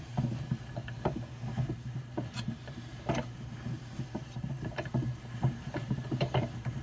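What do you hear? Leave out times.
Hand-cranked drum carder turning steadily, its fine carding cloth combing wool that is fed in by hand. A steady low hum runs under frequent irregular ticks and clicks from the machine and the fibre.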